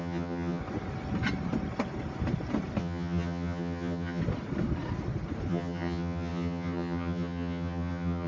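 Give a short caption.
Narrow-gauge passenger train running along the track, a steady rumble and rattle with scattered clicks from the wheels and carriage.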